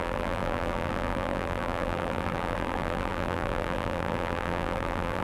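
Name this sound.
bus engine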